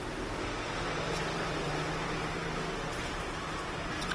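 Steady road-traffic noise, with a low engine hum from a vehicle that comes in about a second in and fades after a couple of seconds.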